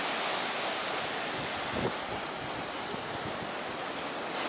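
Ocean surf washing and churning below, with wind noise on the microphone; a slightly louder wash about two seconds in.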